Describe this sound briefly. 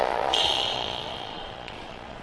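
A basketball bouncing and being handled on a hard court floor at irregular intervals, in a small walled indoor court where the sound echoes.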